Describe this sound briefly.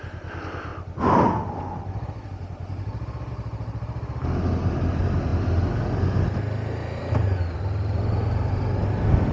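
Motorcycle riding along.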